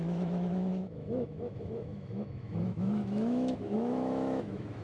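Cross-country rally car engine under hard throttle. It holds a steady note at first, then about a second in the revs bob quickly up and down. A long rising rev follows and breaks off near the end, with a sharp click partway through the rise.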